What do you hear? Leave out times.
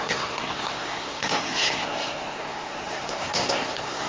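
Semolina-and-maida phuchka puris deep-frying in hot oil in a wok, puffing up: a steady sizzle of oil. Now and then there is a sharp click as a metal utensil taps the pan.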